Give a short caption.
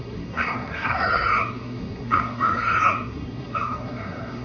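Young female cat in heat giving her heat call over and over.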